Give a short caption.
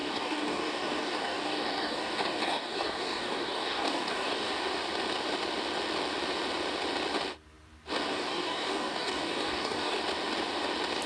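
AM radio receiver static: a steady hiss and buzz from a frequency with no clear station.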